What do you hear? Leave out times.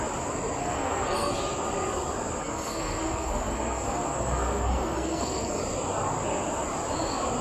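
Steady room noise under a continuous high, thin whine, with a few faint short chirps and no distinct event.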